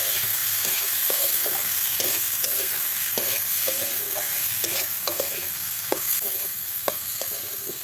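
Sliced onions, capsicum and chilli sizzling in hot oil in a metal kadai while a metal spatula scrapes and stirs them across the pan in quick repeated strokes, with a few sharper taps of the spatula on the pan in the second half.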